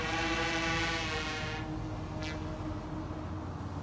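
Large multirotor camera drone (Freefly Alta) climbing with a heavy LED light bar, its propellers giving a steady hum of several tones that fades as it rises away.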